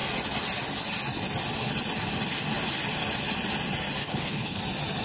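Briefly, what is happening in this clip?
Gas torch flame hissing steadily as it heats the cast-iron body of a bent Record 010 rebate plane, softening the metal so the bend can be straightened.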